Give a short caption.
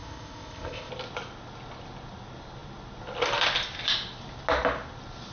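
Drinking from a large paper cup: a few short sips and swallows.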